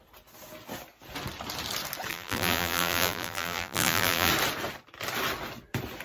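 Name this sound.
plastic bag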